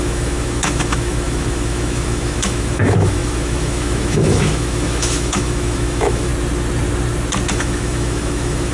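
A round painted canvas set down on a tabletop with a dull thump about two and a half seconds in, and another soft thump a second and a half later, among a few light clicks and taps from handling, over a steady low hum.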